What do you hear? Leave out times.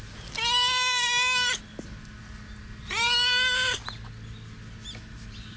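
Tortoiseshell cat meowing loudly and repeatedly.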